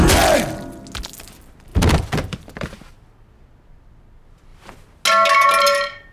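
Fight-scene impact sounds: a heavy hit just after the start, a short clatter of knocks about two seconds in, then a metallic clang that rings for about a second near the end.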